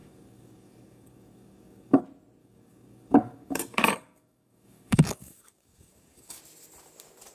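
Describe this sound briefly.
Metal table knife knocking and clinking against a wooden tabletop while cutting through a block of butter, in a handful of separate knocks.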